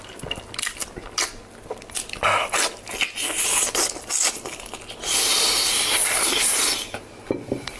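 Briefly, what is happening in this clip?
Close-miked wet chewing, biting and lip-smacking as a man eats sticky, gelatinous braised beef hoof dipped in chili oil, with many irregular quick mouth clicks and squelches.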